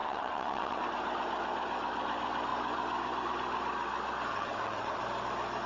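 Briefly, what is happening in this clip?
Jeep Grand Cherokee Trackhawk's supercharged 6.2-litre V8 running at idle.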